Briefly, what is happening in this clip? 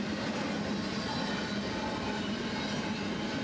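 A long freight train of double-stack intermodal well cars rolling past close by, a loud, steady noise of steel wheels running on the rails.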